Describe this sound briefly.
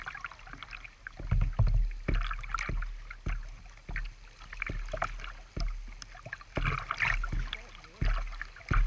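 Creek water rushing and splashing around a kayak's bow as it runs a fast riffle, with paddle splashes, the splashing swelling and easing in irregular surges.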